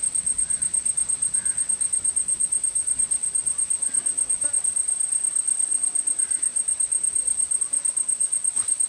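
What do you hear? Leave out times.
An insect trilling steadily on one high pitch, pulsing rapidly and evenly.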